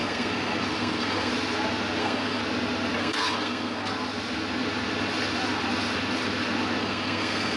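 Brinjal masala sizzling steadily in an aluminium pot, with one sharp metallic clink about three seconds in and two lighter clinks near the end.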